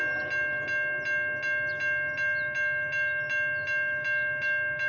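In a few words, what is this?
crossing bell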